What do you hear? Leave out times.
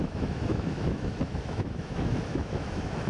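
Motorcycle riding in traffic, heard through a helmet-mounted external mic: steady wind buffeting over the engine's running.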